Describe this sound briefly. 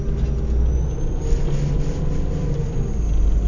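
Irisbus Crossway coach heard from inside the passenger cabin on the move: steady low engine rumble and road noise.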